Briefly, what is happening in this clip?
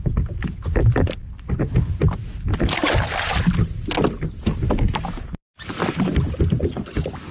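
Water slapping and lapping against the hull of a drifting jet ski, with irregular knocks and clicks from fishing rods and reel being handled.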